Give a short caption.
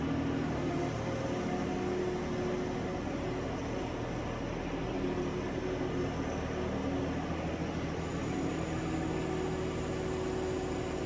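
John Deere 1023E compact tractor's three-cylinder diesel engine running steadily while the tractor is driven slowly and turned, its tones shifting up and down in pitch as it manoeuvres.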